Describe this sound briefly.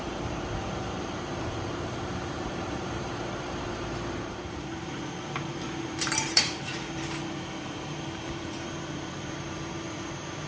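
Steady hum of refrigerated vending machines running, with one held mid-low tone.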